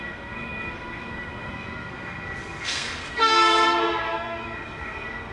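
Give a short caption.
Canadian Pacific diesel freight locomotives running past, growing louder as they come closer.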